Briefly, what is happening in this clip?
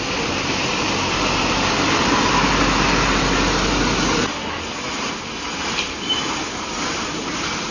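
Ashok Leyland diesel bus engines running as the buses move slowly past at close range, with street traffic noise.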